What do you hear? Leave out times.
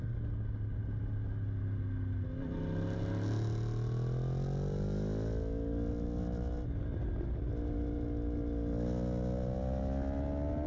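Sport motorcycle engine heard from an onboard camera at racing speed. Its note falls as the bike slows for corners and climbs steeply under acceleration, with breaks in the climb at upshifts. Wind buffets the camera microphone throughout.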